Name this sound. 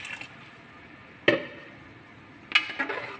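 ladle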